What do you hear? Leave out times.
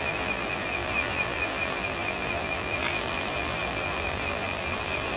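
DRB1m diesel train (DR1 cars with a 2M62U locomotive) approaching.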